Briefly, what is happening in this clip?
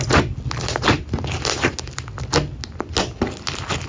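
Hands kneading, squeezing and stretching a large mass of glossy slime, giving irregular sticky clicks and pops that come in crackling bursts as the slime is pressed and pulled apart.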